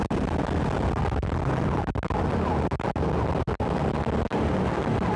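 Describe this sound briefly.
Many small motorcycle engines running together in a dense moving convoy, a loud continuous engine and traffic din heard from among the riders.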